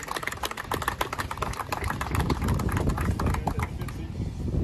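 Small crowd applauding, a dense patter of hand claps that thins out near the end, over a steady low rumble.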